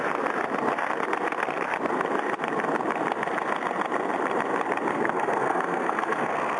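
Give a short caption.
Skateboard wheels rolling steadily over pavement.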